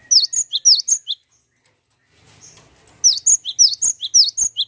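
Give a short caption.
Cinereous tit (gelatik batu) singing.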